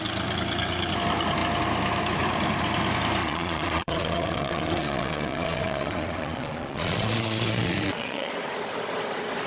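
Tractor's diesel engine running steadily at low revs. It rises briefly about six and a half seconds in, then drops to a quieter background near the end.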